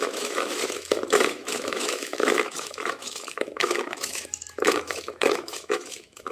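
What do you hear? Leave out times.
Plastic felt-tip marker pens clattering against each other and the paper as a handful is tipped out and pushed around.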